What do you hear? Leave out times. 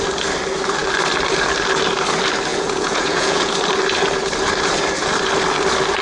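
Giant Fathom mountain bike ridden over a dirt and gravel trail: knobby tyres rolling on the loose surface and the bike rattling and knocking over bumps, with a steady hum underneath.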